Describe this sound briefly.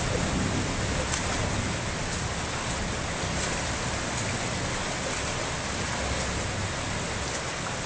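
Steady hiss of rain with water splashing as a person runs, wades and crawls through shallow rainwater pooled on a flat concrete roof.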